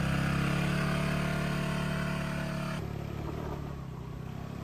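Motorbike engine pulling hard up a steep climb, running at steady revs. About three seconds in it drops abruptly to a lower, quieter running sound.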